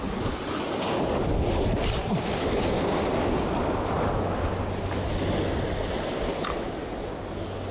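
Small waves washing and splashing against jetty rocks, with wind buffeting the microphone.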